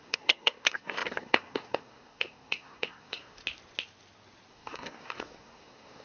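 Standard poodle puppies yipping: a run of short, high yips about three a second, then a rougher yelp near the end, with a few sharp clicks just before the yips begin.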